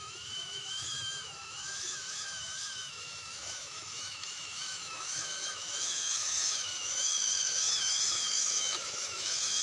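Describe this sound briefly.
Whine of an RC crawler's small electric motor and gearbox, its pitch wavering up and down as the throttle changes.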